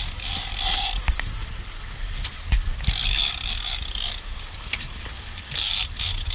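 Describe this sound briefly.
Fishing reel being cranked in three spells, a rapid ratcheting clicking, over a steady low rumble from the boat.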